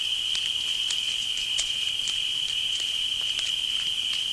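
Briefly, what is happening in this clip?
Insects chirring in one steady high-pitched drone, with scattered faint ticks.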